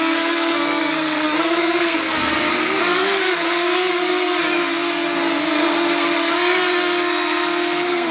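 FPV freestyle quadcopter's brushless motors and propellers whining, the pitch drifting up and down with the throttle, dipping briefly about two and a half seconds in and rising near the end. Heard through the camera mounted on the quad's frame.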